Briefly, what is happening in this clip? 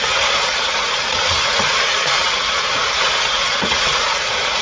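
Onions, vegetables and macaroni sizzling in a stainless steel pot while a wooden spoon stirs them, a steady hiss throughout.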